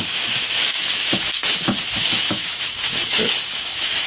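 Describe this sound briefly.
Plastic bubble wrap crinkling and rustling as it is handled and peeled open, with many small crackles and a few soft knocks.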